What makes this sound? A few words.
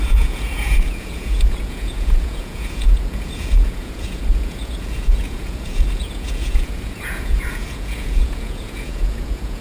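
camera handling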